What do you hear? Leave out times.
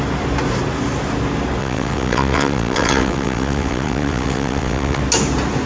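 Steady low hum of espresso-bar machinery, with about eight short clinks and knocks of metal and ceramic spread through it as a portafilter, milk pitchers and cups are handled.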